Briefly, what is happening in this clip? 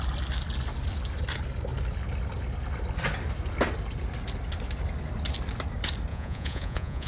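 Wood fire crackling in an outdoor fire pit.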